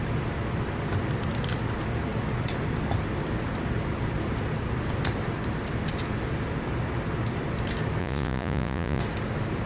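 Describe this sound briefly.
Scattered light metallic clicks and taps as pliers and small valve-train parts are handled on the aluminium cylinder head of a Honda CRF250R, coming irregularly and sometimes a few in quick succession, over a steady low background hum.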